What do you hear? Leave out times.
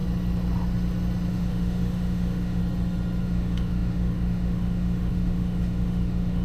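A fishing boat's engine running steadily: a loud, even low drone with a fast regular pulse.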